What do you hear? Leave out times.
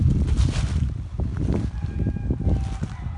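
Footsteps crunching through dry fallen leaves on the ground.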